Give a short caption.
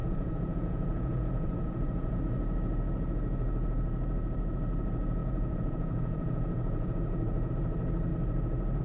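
Helicopter running steadily, with a dense low rotor and engine rumble and a steady high-pitched whine over it.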